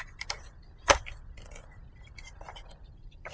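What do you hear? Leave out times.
DJI FPV goggles and their battery cable handled on a silicone work mat.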